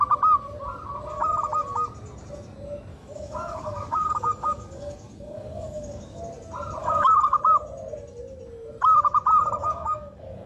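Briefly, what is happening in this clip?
Local zebra dove (perkutut) singing.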